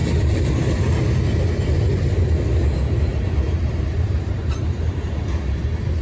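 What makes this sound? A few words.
train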